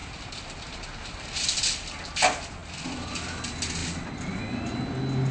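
Crane lifting a bundle of steel rebar on chain slings: metal clinking and clanking from the chains and bars, the loudest a single sharp clank just under two and a half seconds in. From about halfway through, a rising whine with a low machine hum comes from the hoist.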